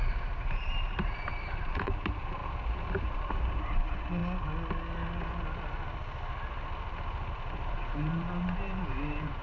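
Motorcycle running on the road with steady low wind and engine rumble, and a few sharp clicks between about one and three seconds in.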